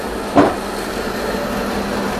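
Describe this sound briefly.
Bandsaw running steadily while its blade cuts through red ironbark.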